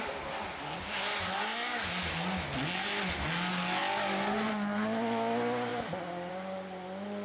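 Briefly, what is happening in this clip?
Rally car at speed on a gravel stage, its engine revving up and down through gear changes.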